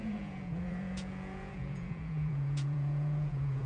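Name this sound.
car engine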